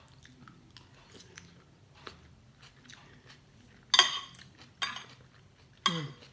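Spoon and fork scraping and clicking on a ceramic plate while rice and milkfish are scooped up, with soft chewing sounds. Three louder sharp sounds come about a second apart, a little past halfway.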